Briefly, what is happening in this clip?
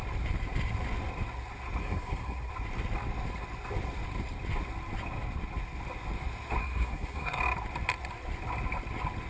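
Wind buffeting the microphone and water rushing along the hull of a Melges 24 sailboat under way, a steady low rumble broken by a few sharp knocks.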